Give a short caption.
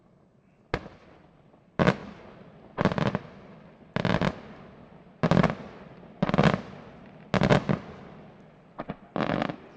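Aerial fireworks shells bursting.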